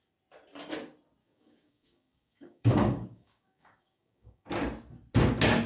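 Kitchen cupboard doors and drawers being opened and shut: a handful of separate knocks and clunks, the loudest about halfway through and two close together near the end.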